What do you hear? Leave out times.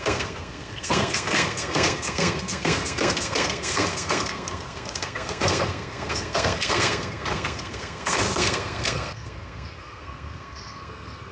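Automated side-loader arm on a Burrtec Autocar garbage truck shaking a cart out into the hopper.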